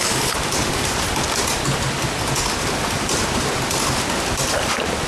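German shorthaired pointer mouthing and chewing a tennis ball up close: scattered soft clicks and scrapes at irregular intervals.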